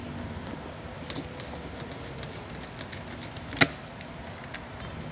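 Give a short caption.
Clicks and knocks from handling a disassembled electric fan motor with a screwdriver.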